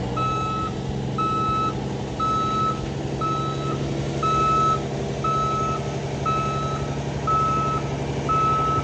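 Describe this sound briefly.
2000 Mack flatbed truck backing up.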